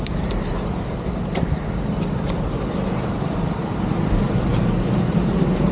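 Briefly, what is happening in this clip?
Steady city traffic noise from cars on a rain-wet road, heard from a bicycle riding among them, with a few short clicks scattered through.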